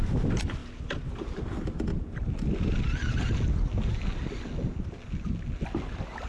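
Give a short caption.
Wind buffeting the microphone in gusts, over choppy lake water slapping against a boat's hull, with a few sharp clicks.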